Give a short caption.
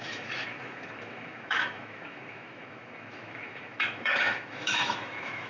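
Steel spoon clinking and scraping against a steel plate while serving.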